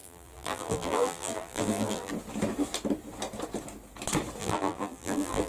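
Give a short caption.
Craft materials and tools being handled on a work table: a few sharp clicks.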